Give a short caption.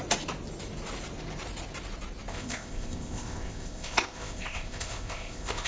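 Scattered small clicks and scrapes of a screwdriver and plastic miniature circuit breakers being worked in a distribution board.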